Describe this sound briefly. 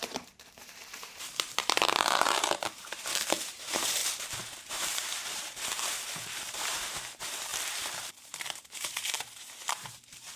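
Bubble wrap crinkling and packing tape tearing as a bubble-wrapped keyboard is unwrapped, in a dense, irregular run of rustles and crackles.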